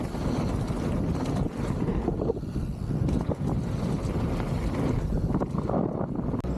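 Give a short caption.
Wind rushing over an action camera's microphone with the rumble of a mountain bike's tyres on a dirt trail at speed, and a few knocks from the bike over the bumps.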